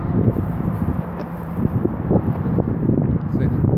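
Strong wind buffeting the microphone: a loud, uneven low rumble that swamps most other sound.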